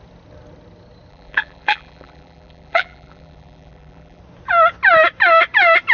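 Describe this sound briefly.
Wild turkey calling: a few short, sharp clucks.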